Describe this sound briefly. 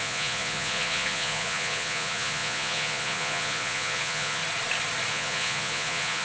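Bathroom tap running at full flow, its stream splashing into a full basin of water that is overflowing; a steady rushing hiss with no change.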